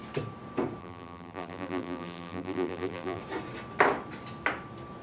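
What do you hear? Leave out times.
Hand chisel paring and scraping the braces of a guitar back in short strokes: scattered scrapes and small clicks of steel on wood.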